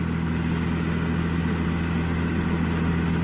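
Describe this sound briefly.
Fendt Favorit 612 LSA tractor's diesel engine running steadily under load as it pulls a plough through stubble.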